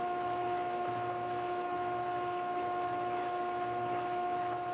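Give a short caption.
Single-stage bag dust collector running steadily: an even blower rush with a constant whine from the motor and impeller.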